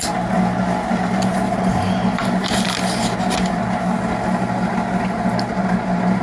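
Steady low hum in the room, with a few sharp clicks and taps as small craft pieces, a card of jump rings and pliers are handled on the table. The loudest click comes about half a second in, and there is a quick cluster of them around two and a half seconds in.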